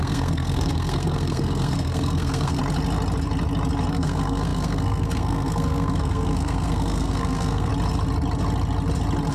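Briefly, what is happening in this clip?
Ferguson tractor engine running loud and steady under load while plowing, through tall open exhaust stacks.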